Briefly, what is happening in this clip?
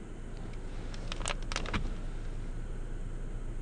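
Toyota FJ Cruiser's V6 engine and drivetrain heard from inside the cabin while it works through snow.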